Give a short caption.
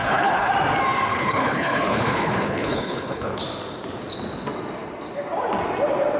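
Basketball game in a large sports hall: the ball bouncing on the hardwood floor and players' voices calling out, echoing in the hall.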